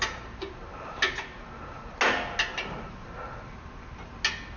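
About six light, scattered clicks and taps as screws are handled and started by hand into the end of a metal crossbar, the loudest about two seconds in.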